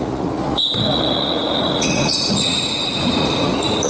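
Basketball shoes squeaking on a hardwood gym floor in a run of short, high squeaks at several pitches, with a single thud just under a second in, against the murmur of a large hall.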